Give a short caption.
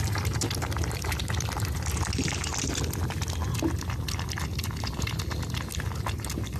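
Several puppies lapping milk from a metal bowl: a dense, irregular run of quick wet licking clicks over a steady low rumble, with a few brief soft low sounds scattered through.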